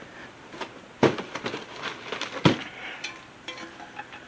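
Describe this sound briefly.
A metal roasting pan and its glass lid being handled.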